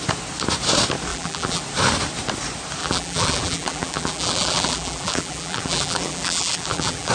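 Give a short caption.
Pen tip scratching on paper as Chinese characters are written stroke by stroke: quiet, short hissing strokes broken up by sharp little ticks.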